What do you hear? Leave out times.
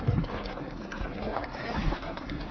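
Sea water sloshing and splashing around a camera held at the water's surface by a swimmer, with many small irregular splashes and clicks from swimming strokes and wavelets.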